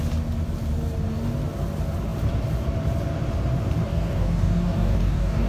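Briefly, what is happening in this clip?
Cabin noise inside a moving Volvo B9TL double-decker bus: steady diesel engine and drivetrain rumble with road noise and a held whine.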